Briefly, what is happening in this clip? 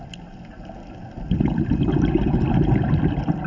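Scuba diver breathing through a regulator underwater.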